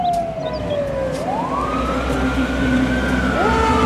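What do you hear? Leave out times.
Fire engine siren wailing in slow falling and rising sweeps.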